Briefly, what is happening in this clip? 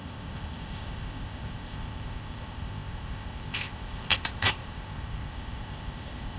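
Cordless drill countersinking a screw hole deeper in a metal 3D-printer bed plate.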